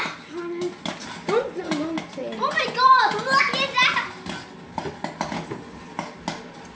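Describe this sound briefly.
Young children's high voices calling out, over a scattered run of sharp clicks from corn kernels popping in a tabletop kettle popcorn machine. The clicks come irregularly and are most noticeable in the quieter middle stretch between the voices.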